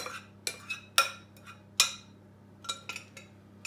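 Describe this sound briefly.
A metal spoon clinking and scraping against a mixing bowl and a non-stick frying pan as grated potato mixture is spooned into the pan and patted down.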